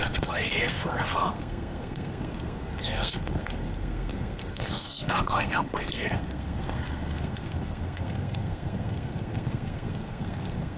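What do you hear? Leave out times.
One person breathing softly and close to the microphone.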